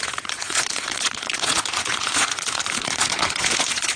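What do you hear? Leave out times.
Thin plastic packaging crinkling and crackling as hands work open a white poly mailer bag and pull out the wrapped item.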